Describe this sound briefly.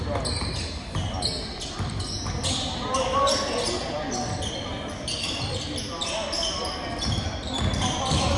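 A basketball bouncing on a hardwood gym floor as players dribble up the court, with spectators talking in the background.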